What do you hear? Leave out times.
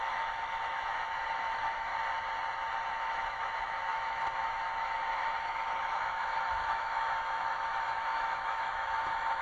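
Model FS D.443 diesel locomotive's sound decoder playing a steady diesel idling sound through its small loudspeaker: a thin, even hum with one constant tone and no deep bass.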